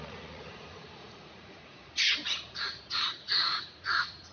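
Long-tailed macaque screaming: a quick series of about six harsh, screeching calls starting about two seconds in, during a squabble in which one monkey bites another's tail.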